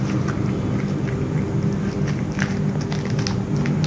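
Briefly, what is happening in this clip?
Siberian cat biting and chewing at a treat stick.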